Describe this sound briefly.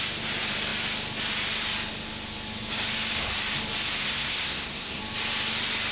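Spine painting robot's spray gun hissing as it sprays paint in repeated bursts, over a faint steady hum.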